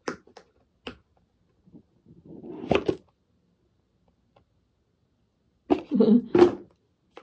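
Scattered light clicks and taps, a short rustle about two and a half seconds in, and a few louder noisy bursts near the end, as a box and its packaging are handled and opened.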